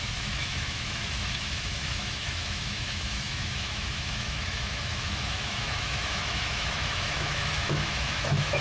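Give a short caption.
Chicken feet sizzling in a pot while a wooden spoon stirs them.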